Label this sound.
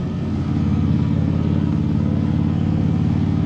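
engine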